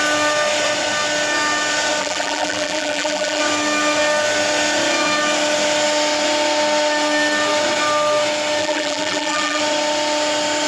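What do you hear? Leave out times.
CNC router spindle whining steadily as its bit carves a relief pattern into a wooden panel, with the rasp of the cutter in the wood rising and falling as the head moves.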